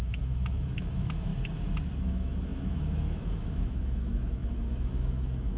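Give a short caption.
Car driving along a road: a steady low road and engine rumble.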